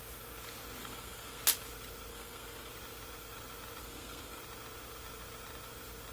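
Steady low background hum with a few faint high steady tones over it, and one sharp click about one and a half seconds in.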